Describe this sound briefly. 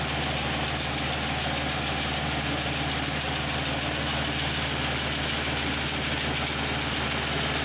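Tractor engine and boom-mounted hydraulic brush trimmer running steadily as the cutter head works through bushes: a constant low drone that neither rises nor falls.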